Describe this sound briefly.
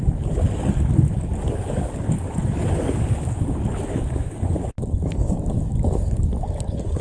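Wind buffeting the microphone, with small waves lapping against a stony lake shore.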